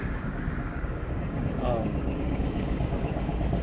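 A vehicle driving along: a steady low engine and road rumble with wind noise.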